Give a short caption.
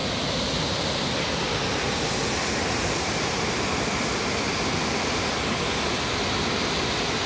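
Large tiered waterfall in heavy flow, white water pouring over rock ledges: a steady, even rush of falling water.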